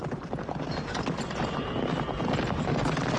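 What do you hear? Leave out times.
Many horses galloping, a dense clatter of hoofbeats that grows steadily louder.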